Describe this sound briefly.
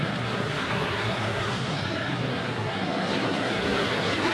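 Boeing 737-800 jet with CFM56-7B engines approaching to land.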